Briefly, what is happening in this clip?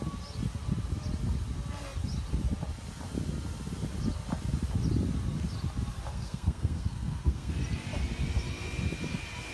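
A wooden fishing caique's launching cradle working down the slipway rails, with a low rumble and scattered knocks.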